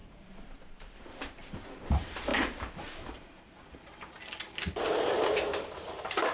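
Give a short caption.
Handling sounds from a white plastic rolling book trolley and the stationery in it: scattered clicks and knocks, with three longer stretches of rustling and rattling as it is moved and arranged.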